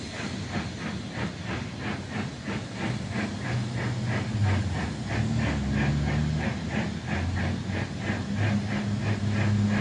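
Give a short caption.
Steam locomotive exhaust beats from the double-headed Midland 4F No 43924 and Ivatt Class 2MT No 41241 working a train, a steady chuffing rhythm that grows louder as the train approaches.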